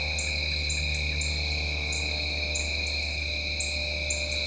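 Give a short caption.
Dusk insect chorus: steady high-pitched trilling with short chirps repeating above it, over a low steady hum.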